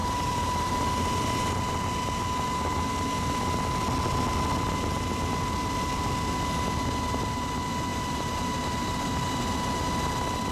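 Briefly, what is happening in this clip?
UH-60 Black Hawk helicopter in flight, heard from inside the cabin: a steady engine and rotor noise with a constant high whine over it.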